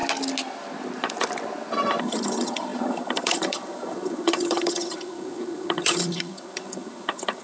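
A sharp knife cutting straight down through a slab of soft nut-studded nougat, the blade clicking down through the parchment paper with each cut: a series of short sharp clicks, the loudest about six seconds in.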